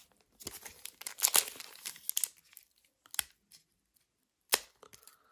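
Foil wrapper of a Pokémon trading-card booster pack crinkling as it is picked up and handled, in short irregular spells of crackling with a few sharp clicks and one louder crackle near the end.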